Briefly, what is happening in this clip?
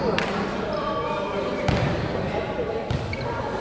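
Irregular sharp strikes of a volleyball being played, echoing in a large indoor sports hall, with players' voices calling out.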